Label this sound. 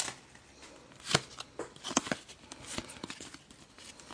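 trading cards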